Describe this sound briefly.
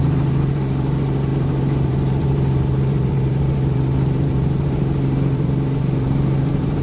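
Helicopter in flight heard from inside the cabin: a steady, unchanging drone of engine and rotors with a strong low hum.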